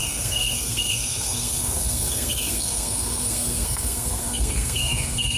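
Outdoor ambience: short chirping bird calls come and go over a steady high insect drone and a low rumble.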